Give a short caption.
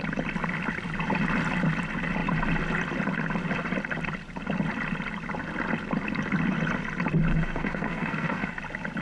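Water lapping and splashing around a sea kayak as it is paddled through shallow water.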